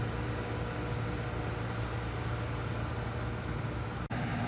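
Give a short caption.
Bizon combine harvester's diesel engine and machinery running steadily while harvesting peas.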